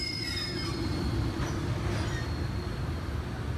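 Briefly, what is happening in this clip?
Freight train hauled by an EH500 electric locomotive rolling through the station, louder as it approaches. High, wavering squealing tones sound while the locomotive passes.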